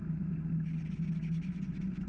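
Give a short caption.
21-foot Chaparral H2O bowrider's engine running steadily at cruising speed, a constant low drone mixed with the rush of water and wind as the hull runs across the lake.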